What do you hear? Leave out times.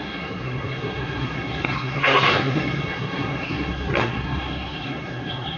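Vehicle engine running steadily in the background.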